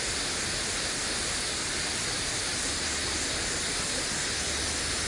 陽金公路, Taiwan - Cicadas and Stream
Cicadas and Stream, Traffic Sound
Sony PCM D50 (soundmap 20120711-50 )
New Taipei City, Taiwan